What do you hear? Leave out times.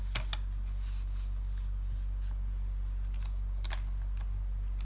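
A steady low electrical hum.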